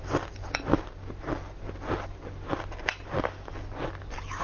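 Shaved ice crunched between the teeth, a quick run of crisp crunches two or three a second.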